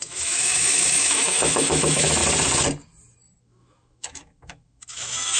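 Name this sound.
impact driver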